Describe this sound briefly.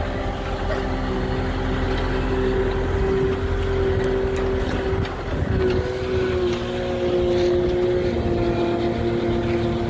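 Caterpillar 242D skid steer's diesel engine running steadily under hydraulic work, its pitch drifting a little as the boom moves a steel snow plow hung from a chain.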